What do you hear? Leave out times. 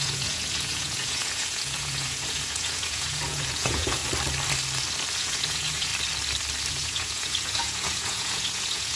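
Buthai (Indian oil sardines) shallow-frying in oil in a black iron pan on an induction cooktop.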